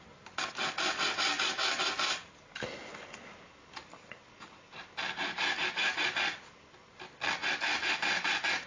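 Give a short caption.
Hand file rasping notches into the ends of RC glider pushrods with one sharp edge. It goes in about eight short runs of quick scraping strokes with brief pauses between them. The notches roughen the pushrod ends so that epoxy will key in.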